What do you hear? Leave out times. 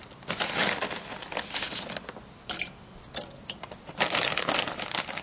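Maple wood chips rustling and crinkling in their bag as they are scooped out and dropped onto the grill for smoke, in several rustling bursts.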